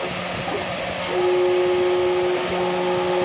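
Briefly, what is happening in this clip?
Homemade CNC router milling copper-clad PCB: the spindle motor runs steadily while the cutter scrapes away copper. Stepper-motor whines step and ramp up and down in pitch as the axes move.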